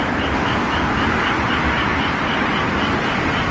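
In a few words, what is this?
frog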